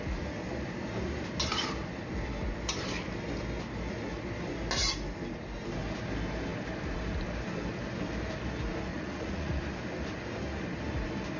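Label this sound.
stirring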